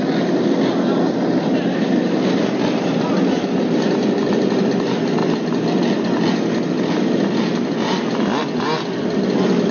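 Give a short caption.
Several large-scale RC cars' small two-stroke petrol engines running together, idling and revving with overlapping, wavering pitches.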